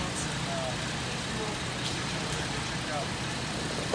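A vehicle engine idling with a steady low hum, with faint voices in the background.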